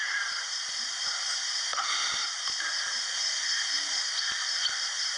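Steady hiss of recording noise, about as loud as the talk around it, with no speech.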